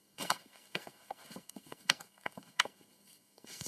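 Scattered light clicks and taps of small plastic Lego pieces being handled, with a brief brushing rustle near the end.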